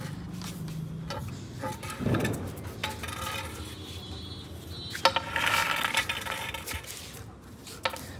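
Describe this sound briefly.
Scattered clicks and scrapes of hard things on a concrete floor: a German shepherd playing with a thin metal pipe, its claws clicking as it moves about.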